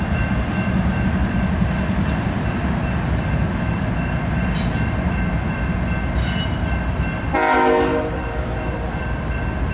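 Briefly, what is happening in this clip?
BNSF intermodal freight train rolling past, a steady rumble of cars on the rails.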